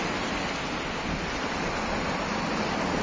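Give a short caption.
Sea surf washing over a flat rock shelf and breaking against its edge.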